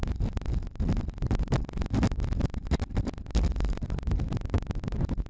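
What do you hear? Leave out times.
Wind buffeting the microphone of a camera on a road bike racing at about 25 mph: a loud, continuous, ragged low rumble with crackle, close to clipping.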